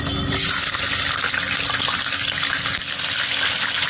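Raw chicken pieces sizzling in hot oil in a non-stick kadai as more pieces go in, a steady hiss with many small crackles. The sizzle gets louder about half a second in.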